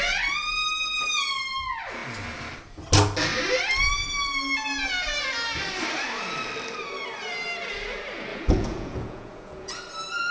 Fundação Serralves, Museu, Porto, Portugal - Architectural art installation
Moving through an art installation erected from many old doors by Polish artist Monika Sosnowska (* 1976)
Área Metropolitana do Porto, Norte, Portugal, 24 March 2015